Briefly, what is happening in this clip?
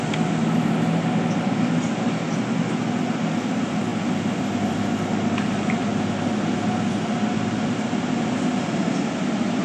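A bus driving along, heard from inside its cabin: a steady engine hum and road rumble with a faint whine that rises and falls.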